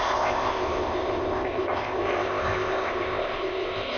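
Subaru BRZ's flat-four engine running at a fairly steady pitch, a droning note that steps slightly up and down, with a haze of wind and road noise on the outside-mounted camera as the car slides on loose wet gravel.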